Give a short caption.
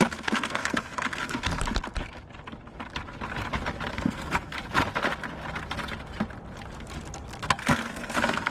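Water splashing and clattering knocks over a low steady hum and rumble, in two busy stretches.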